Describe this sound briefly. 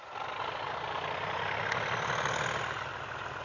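Diesel locomotive hauling a train toward the listener.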